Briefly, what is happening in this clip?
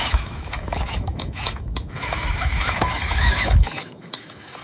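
Small electric RC crawler truck's motor and gearbox whirring in short, uneven bursts as it crawls over tree bark.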